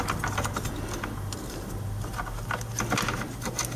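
Light clicks and small taps as a red dot sight and its riser mount are handled and loosened with an Allen wrench on an AR-15's rail. The clicks are a little louder about three seconds in.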